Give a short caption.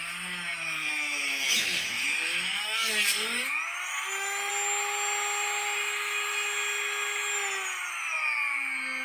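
Dremel rotary tool on an extension, with a 1-inch cutoff wheel, cutting 1/8-inch smoked plexiglass.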